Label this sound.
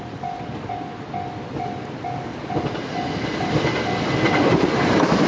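train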